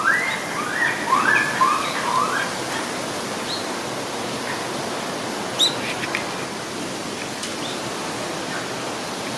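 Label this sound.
animal calls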